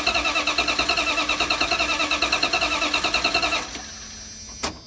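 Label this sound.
engine starter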